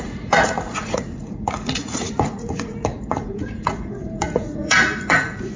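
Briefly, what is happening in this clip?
Metal spoon stirring a dry ground pumpkin seed and spice mix in a stainless steel pan: repeated uneven clinks and scrapes of spoon on the pan's metal, with the gritty rustle of the powder between them.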